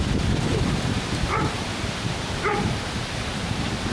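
A dog barks twice, about a second apart, over a steady low rumble of wind on the microphone.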